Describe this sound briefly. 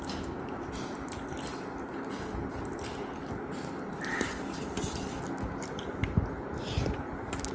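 Close-up eating sounds of rice and curry eaten by hand: chewing and wet mouth clicks, with fingers working the food on the plate.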